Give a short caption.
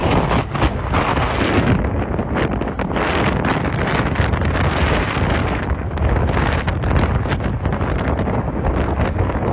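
Wind buffeting the microphone: a loud, rumbling roar that rises and falls in irregular gusts.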